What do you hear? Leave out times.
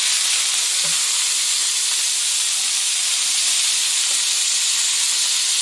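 Chunks of marinated beef sizzling in hot oil in a frying pan: a steady, even frying hiss, with a few faint knocks.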